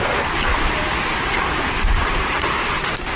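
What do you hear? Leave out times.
Footsteps and scuffs of people walking on a dirt forest trail, with scattered clicks and low thumps.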